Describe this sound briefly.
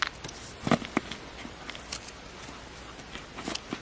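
Small plastic digging tool scraping and picking at a wet, crumbly dig block from a diamond-mining toy kit: scattered light scratches and clicks.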